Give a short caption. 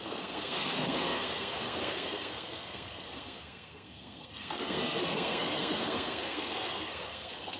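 Ocean waves washing in and drawing back.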